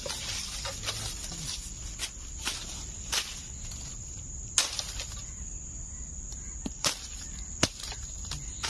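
Irregular sharp clicks and rustles of a machete swung and striking the dry bamboo leaves and stems around a bamboo shoot, clearing it, with the loudest snaps about 5 and 8 seconds in. Crickets or other insects drone steadily and high-pitched behind it.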